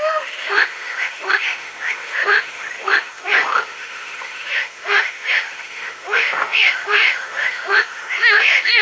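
A run of short, loud animal calls, about two a second, coming closer together and louder toward the end.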